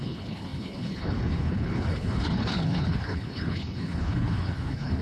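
Freight train's container flat wagons rolling past: a steady low rumble of wheels on the track, with a brief high squeal about two and a half seconds in.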